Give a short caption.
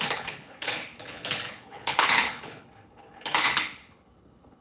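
Marbles clattering down a tall plastic marble-run kit tower.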